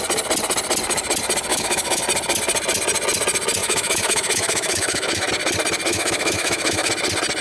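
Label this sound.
model engine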